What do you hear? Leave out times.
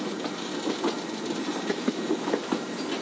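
Passenger train coaches running along the track: a steady rumble of wheels on rails, with many sharp clicks and rattles throughout.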